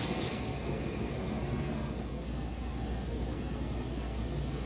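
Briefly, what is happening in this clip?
Goodman GPH1436M41AB packaged heat pump running in heat mode.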